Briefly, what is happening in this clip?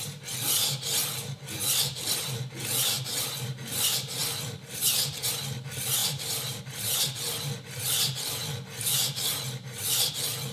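Steel kitchen-knife blade stroked back and forth on a wetted coarse DMT diamond plate.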